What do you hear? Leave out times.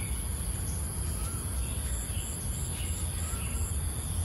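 Outdoor ambience: a steady low rumble under a constant high insect drone, with a few bird chirps.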